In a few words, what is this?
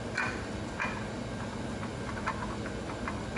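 oil filter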